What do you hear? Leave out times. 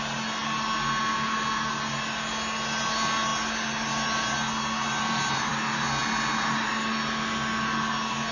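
Hot-air heat gun running steadily, a constant rush of air with a low motor hum. It is blown over freshly poured liquid polyurethane to drive tiny air bubbles out of the surface.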